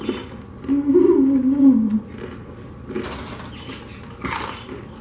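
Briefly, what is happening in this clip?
Tortilla chips crunching in short, sharp bites as two people eat them with hot salsa.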